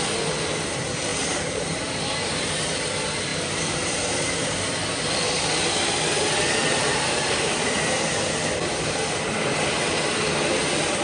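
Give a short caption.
Radio-controlled scale drift car sliding around the track, its tyres scrubbing the surface in a steady rasping hiss that swells louder a few times as the car passes close.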